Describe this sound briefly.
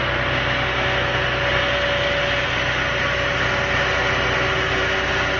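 Grimme potato harvesters running in the field.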